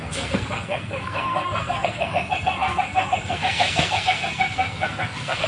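Chicken clucking: a rapid run of short, evenly repeated notes, about six a second, starting about two seconds in.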